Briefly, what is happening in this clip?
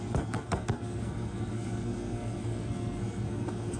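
Steady machine hum of kitchen equipment, like a fan or air-conditioning unit.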